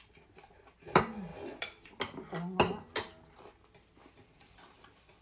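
Metal spoons and chopsticks clinking and scraping against glass bowls while eating noodle soup, with broth being sipped from a bowl. The clinks are loudest and most frequent between about one and three seconds in.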